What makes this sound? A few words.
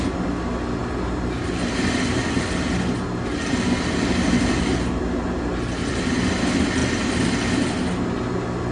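sewing machine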